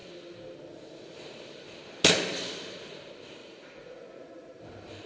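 A single loud, sharp bang a little over two seconds in, echoing and dying away over about a second in the enclosed room.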